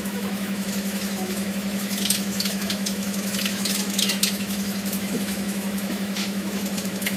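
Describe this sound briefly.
A steady low hum that pulses evenly throughout.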